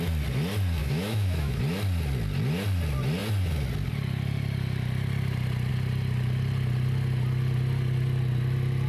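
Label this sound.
motorcycle engine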